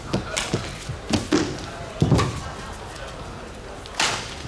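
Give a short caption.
A badminton rally.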